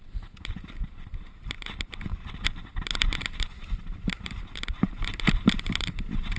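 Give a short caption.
Mountain bike descending dirt singletrack: tyres rolling over the earth trail with a low rumble, and the bike clattering and knocking over bumps.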